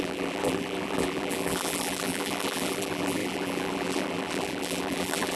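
Light scrapes and knocks of a hand tool working soil, a handful spaced irregularly.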